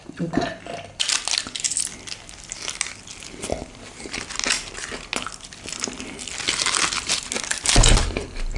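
Aluminium foil wrapping crinkling and tearing as a foil-wrapped roll is handled and bitten into, close to the microphone, with bites and chewing among the crackles. The loudest moment is a heavy crunch or thump about seven and a half seconds in.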